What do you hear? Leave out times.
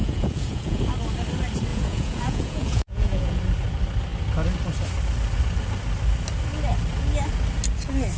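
Low road and engine rumble of a car driving, heard from inside the cabin.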